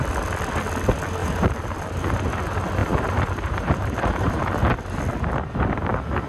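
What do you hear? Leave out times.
Wind buffeting the microphone over the steady running of a Honda scooter's engine and its tyres on the road while riding at town speed, in irregular gusts.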